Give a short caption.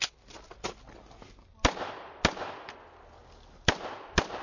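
STI Trojan 1911-style pistol firing.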